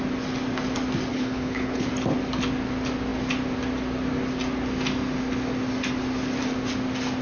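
Scattered light clicks and taps at irregular intervals, with a sharper click at the start and a duller knock about two and a half seconds in, over a steady low hum.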